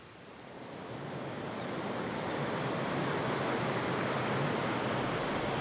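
Ocean surf washing in a steady rush of noise, swelling up about a second in.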